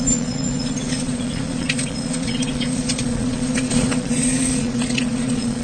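Low chime tones ringing steadily, with a few light clicks and knocks scattered through.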